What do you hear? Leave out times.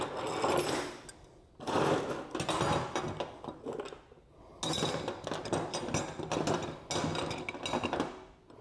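Metal hand tools (wrenches, pliers, screwdrivers) clinking and clattering as they are handled, picked up and set down among each other. The sound comes in a series of bursts of knocks with short pauses between them.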